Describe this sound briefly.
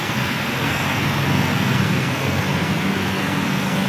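Road traffic passing on a wet road in the rain: an SUV, a fuel tanker truck, a cargo truck and a bus go by one after another. Their engines hum, rising and fading as each passes, over a steady hiss of tyres on wet asphalt and rain.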